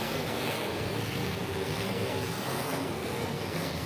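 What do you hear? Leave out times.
Several demolition derby cars' engines running and revving at once, their pitches rising and falling over and over as the cars accelerate and back up across the dirt.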